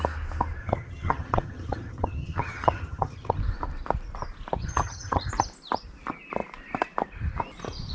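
Barefoot horse's hooves on a tarmac road at a walk: a steady clip-clop of about three hoofbeats a second.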